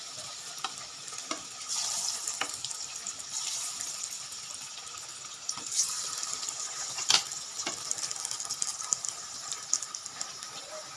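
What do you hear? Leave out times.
Battered banana pieces deep-frying in a wok of hot oil.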